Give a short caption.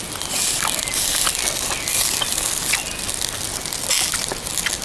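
Beef sizzling and crackling on a charcoal grill, with many sharp clicks and pops. Faint bird chirps sound a few times.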